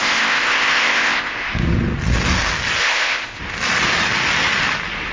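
Aerial fireworks display: three long waves of crackling from glittering stars bursting overhead, with deep booms of shells about two seconds in and again at the end.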